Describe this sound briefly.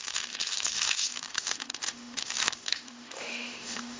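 Trading-card pack wrapper being torn open and crinkled by hand.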